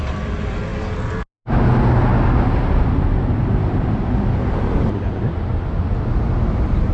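Steady city road traffic, cars running past along a busy street, heard while walking the sidewalk. A brief cut to silence about a second in, after which the traffic is louder.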